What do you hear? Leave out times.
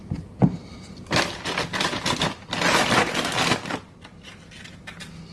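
Light clicks and taps of vanilla wafer cookies being handled and set down on a pudding layer in a glass baking dish.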